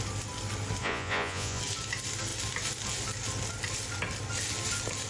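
Minced ginger sizzling in hot oil in a wok, stirred with a wooden spatula that scrapes and taps against the pan a few times.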